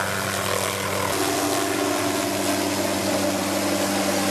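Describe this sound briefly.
Helicopter tree-saw rig on an MD 500 running steadily on the ground.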